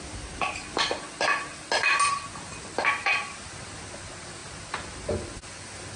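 Sharp clinks and knocks of kitchenware, a glass bowl and utensil against a frying pan, as shredded cabbage is tipped and scraped into the pan; a quick cluster of clinks from about half a second in to nearly three and a half seconds in, loudest in the middle, then only a couple of faint ticks.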